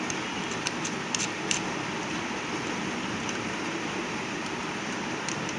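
Steady mechanical hum with a few small sharp clicks about a half to one and a half seconds in and again near the end, as a cable is fastened to the inverter's red screw terminal.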